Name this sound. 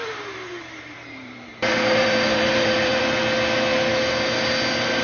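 vacuum cleaner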